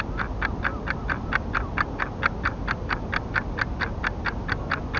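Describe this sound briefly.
A steady run of rapid, evenly spaced ticks.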